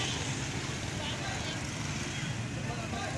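Busy street ambience: steady traffic noise with voices in the background, and one short click right at the start.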